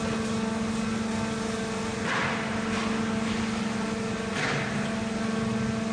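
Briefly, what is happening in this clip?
Steady machine hum from an injection-molding workcell.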